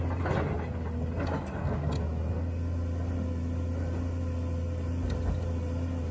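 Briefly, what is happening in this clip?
Caterpillar 336D hydraulic excavator's diesel engine running steadily with a deep hum as it works, while its bucket scrapes and clatters against rock at intervals.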